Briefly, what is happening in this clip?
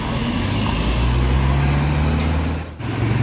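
Truck diesel engines working at low speed.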